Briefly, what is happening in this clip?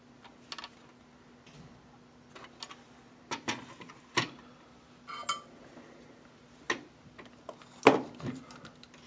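Light clicks and clatter of small hand tools and parts being picked up and set down on a workbench.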